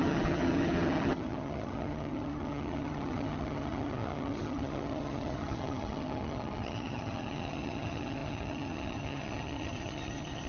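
Korail passenger train rolling in along the platform, a steady rumble with a low hum. About halfway through, a high squeal joins in as it comes in to stop.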